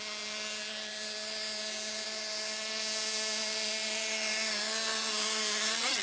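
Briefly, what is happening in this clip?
Small .12-size two-stroke glow (nitro) engine of a home-made RC rigger boat running at high speed with a steady, high-pitched whine.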